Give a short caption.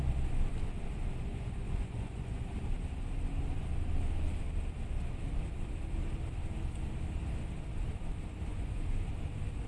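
Inside a moving KMB bus: steady engine drone and road rumble.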